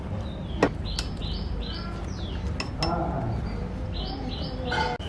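A wire spider skimmer knocking and scraping against a large aluminium pot as rice is tipped in, with a few sharp metal clinks. Birds chirp in the background.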